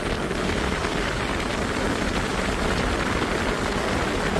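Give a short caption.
Steady rush of wind over the microphone on a moving motorcycle.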